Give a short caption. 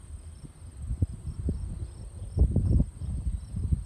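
Field insects trilling with a steady high tone.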